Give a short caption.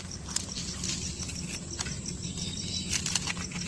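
Dry, charred leaf wrapping crackling and crinkling as it is peeled by hand off a leaf-roasted chicken parcel, with a few sharp crackles. Crickets chirp steadily in an even pulsing rhythm throughout.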